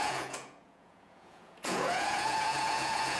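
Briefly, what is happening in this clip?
Electric starter cranking a mower's small gas engine in two tries without it catching.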